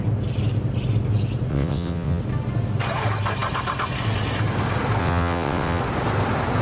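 Nissan Stagea's engine cranked by its starter with a jump starter connected, catching after about a second and a half and running on steadily: an easy start after sitting through the winter.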